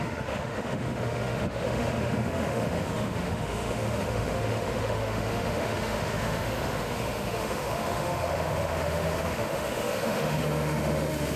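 Diesel engines of tour buses passing close on a winding road, a loud steady drone of engine and tyre noise from the traffic, with a deeper engine note coming in near the end as the next bus approaches.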